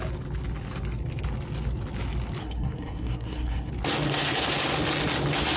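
Thin plastic food-prep gloves rustling softly as gloved hands press shaped cooked rice into place, then a louder stretch of close crinkling about three and a half seconds in as the hands scoop and squeeze rice from the bowl, cutting off suddenly at the end.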